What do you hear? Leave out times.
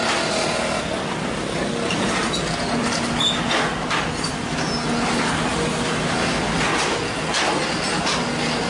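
Sumitomo SH210 hydraulic excavator working: its diesel engine runs steadily under load while the bucket digs and scrapes through soil, with scattered knocks and clunks.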